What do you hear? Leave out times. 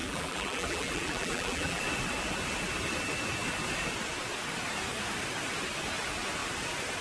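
Wren 54 model jet turbine running with a steady rushing roar and whine.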